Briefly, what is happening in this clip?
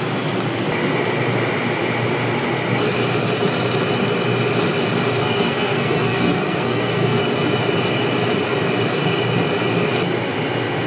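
Hauscook automated ramen cooker running with a steady hum and a high whine as it dispenses hot water and cooks instant noodles in a paper bowl.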